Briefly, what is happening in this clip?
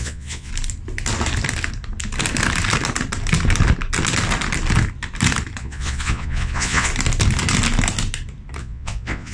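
Crinkling of a plastic biscuit packet being handled and opened, dense for most of the time.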